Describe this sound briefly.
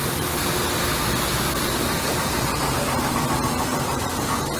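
Winona Van Norman 55RWB rotary table parts washer running a wash cycle: a steady hiss of spraying water with the even hum of the machine beneath.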